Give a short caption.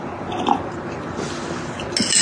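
A man drinking from a glass.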